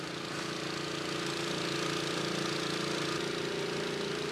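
Small engine of a portable water pump running steadily at a constant speed, pumping floodwater out through a discharge hose.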